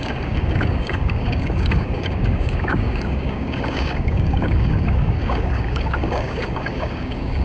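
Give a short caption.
Choppy water lapping and slapping against a plastic fishing kayak's hull, with wind rumbling on the microphone. Scattered sharp clicks and knocks run through it.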